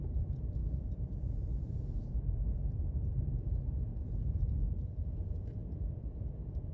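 Steady low rumble of a car's engine and tyres, heard from inside the cabin as it drives slowly along a gravel park lane.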